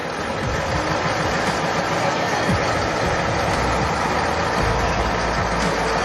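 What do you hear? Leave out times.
Diesel engine of a MAN 8x8 military truck running steadily as the truck crawls through a deep rutted ditch.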